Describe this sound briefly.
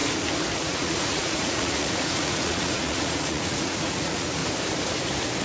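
Steady rush of a waterfall and rocky stream cascading over boulders.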